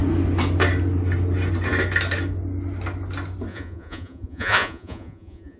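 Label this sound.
metal parts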